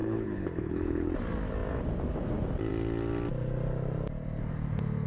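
Bashan Motomax 250 four-stroke motorcycle engine while the bike is ridden. The engine note rises and drops several times as it revs and changes speed, with a few short clicks in the second half.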